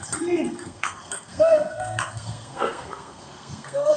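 Table tennis ball clicking off paddles and the table during a rally, with short, rising-and-falling whining cries over it.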